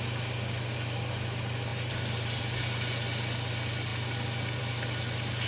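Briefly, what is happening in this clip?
A steady low hum with a hiss.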